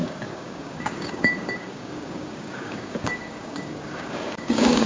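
Three light taps on an empty drinking glass as tea bags are lowered into it, each leaving a brief glassy ring, the middle one the loudest. A soft rustle follows about four and a half seconds in.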